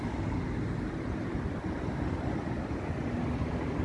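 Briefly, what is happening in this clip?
Road traffic on a busy multi-lane city road: cars and vans driving past, a steady low rumble of engines and tyres.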